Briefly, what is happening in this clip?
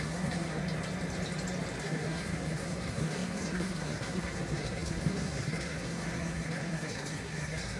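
Reef aquarium's water circulation running: a steady trickling and splashing of water.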